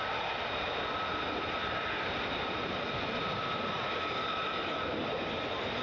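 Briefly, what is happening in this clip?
Loud, steady roar of F-35A Lightning single-engine fighter jets, with a thin high whine held over it.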